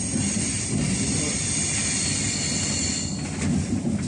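Electric passenger train running close past, with a low rumble and a steady high whine. From about three seconds in come a series of sharp clicks.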